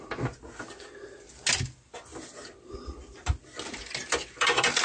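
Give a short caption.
Irregular clicks, knocks and light rattles as a CD changer's faceplate is handled and pressed onto its metal chassis, parts catching and tapping against each other.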